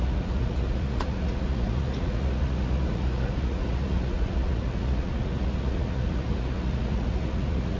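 Steady cockpit noise of an Airbus A320, an even rush of air and engine sound heaviest in the low end, with a couple of faint clicks about half a second in.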